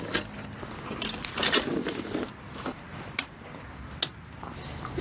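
A folding camp chair being opened out: scattered clicks and clatter from its metal frame, with rustling from its fabric seat.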